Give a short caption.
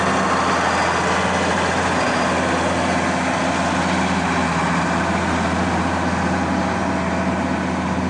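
1994 Case IH 7250 Magnum tractor's Cummins 8.3-litre six-cylinder turbo diesel running steadily.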